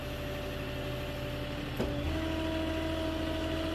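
Moffett truck-mounted forklift's engine running steadily while the operator sets down a load of lumber. About two seconds in there is a click, after which a higher, steady tone joins the engine note.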